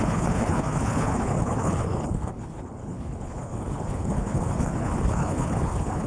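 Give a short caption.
Model airplane motor and propeller heard from a camera on the plane.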